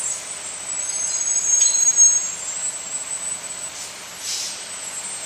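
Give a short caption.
City street traffic heard from inside a car.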